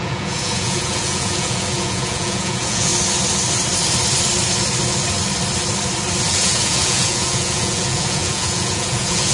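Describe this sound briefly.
Marinated pork slices sizzling on the hot slotted plate of a gas tabletop grill. The sizzle steps up in loudness several times as more pieces are laid on.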